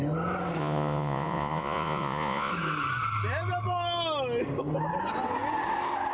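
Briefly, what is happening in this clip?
Dodge Charger Hellcat V8 revving hard and falling back over and over while its rear tyres spin and squeal through burnouts and donuts.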